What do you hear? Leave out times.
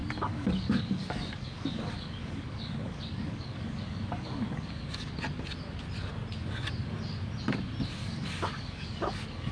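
Chickens clucking now and then over a steady high chirping in the background, with a few sharp knocks and pats of hands and a rolling pin on a wooden dough board.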